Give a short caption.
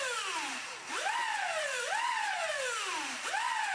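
Syma X8C/X8W brushed quadcopter motors being overdriven on a 14.8 V 4S battery, spinning up and winding down in repeated surges.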